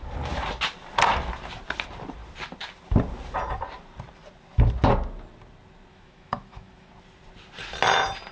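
A small plastic-cased LiFePO4 battery being handled and cracked open on a wooden workbench: rubbing and scraping, a few loud thuds, with the two loudest about three and four and a half seconds in, and a burst of plastic clicks and cracks near the end.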